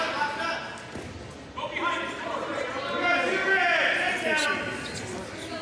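Indistinct voices of people in a reverberant school gym calling out during a wrestling bout, loudest about four seconds in, with a short thump soon after.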